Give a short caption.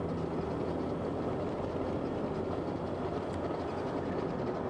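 Car engine droning steadily with tyre and road noise, heard from inside the cabin as the car climbs a steep road.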